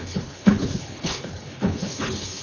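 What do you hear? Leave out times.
Spatula stirring and scraping a thick coconut and sugar mixture in a nonstick frying pan as it cooks on the stove. Frequent irregular clicks and scrapes of the spatula against the pan.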